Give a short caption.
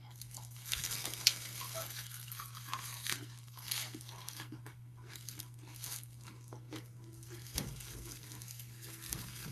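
Clear plastic food-service gloves crinkling and rustling as hands mix rice and meat, with crunchy bites of raw vegetables and chewing; a steady low hum runs underneath.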